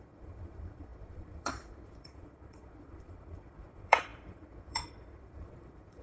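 Metal spoon clinking against a dinner plate three times, each clink with a short high ring; the second, about four seconds in, is the loudest.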